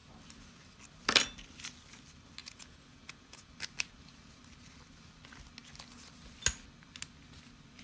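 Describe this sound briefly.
Amazon Basics disc detainer padlock worked with its key: scattered small metallic clicks and scrapes as the key turns the discs.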